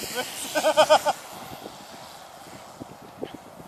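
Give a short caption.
Spectators' voices shouting.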